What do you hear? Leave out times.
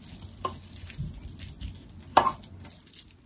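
Kimchi fried rice being scraped out of a square coated frying pan onto a plate with a wooden spatula: soft scraping and shuffling of the rice, with a few light taps of the spatula and pan.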